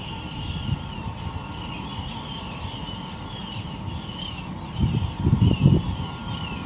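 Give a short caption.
Night harbour ambience: a steady machinery hum with two held tones from the berthed cruise ship Silver Dawn, under high wavering chirps.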